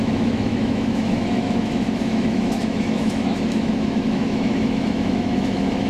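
Scania K230UB bus's Scania DC9 nine-litre five-cylinder diesel engine running steadily under way, heard from inside the passenger cabin as a constant low drone with road noise.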